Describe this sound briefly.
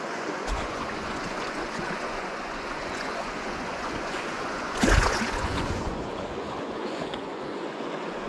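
River water flowing steadily over stones, an even rushing hiss.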